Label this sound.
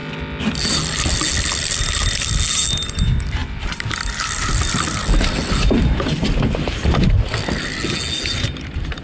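fishing reel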